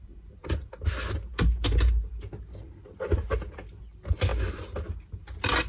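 Brown adhesive tape being pulled off its roll and cut with scissors while the cardboard box is handled. Short sharp clicks and rustles, with two longer noisy pulls of tape, about a second in and again past four seconds.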